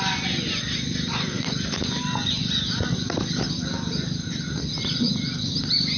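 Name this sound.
dogs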